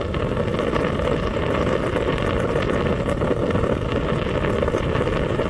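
Mist humidifier bubbling steadily, a dense run of tiny pops and gurgles in its water.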